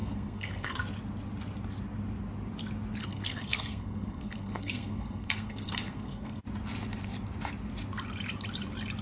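Water dripping and splashing lightly into a basin as a hand scoops wet soaked rice from the water into a zongzi leaf cone, with small scattered drips, over a steady low hum.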